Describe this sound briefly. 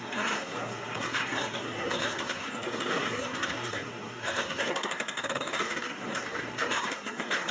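Hydraulic breaker hammer on an excavator pounding rock in rapid, continuous blows, with an excavator's diesel engine running steadily underneath.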